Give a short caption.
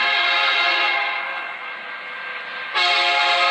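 Diesel locomotive's air horn blowing a chord of several tones as the train approaches.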